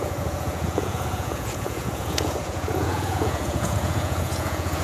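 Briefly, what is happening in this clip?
Motorcycle engine running steadily while riding along a road, a low, rapid pulsing throughout.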